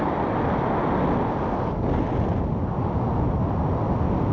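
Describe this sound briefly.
Wind rushing over the camera microphone from the airflow of a paraglider in flight: a loud, steady rush that eases briefly a few times.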